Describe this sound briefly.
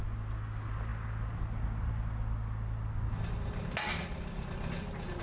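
A mini excavator's engine running steadily.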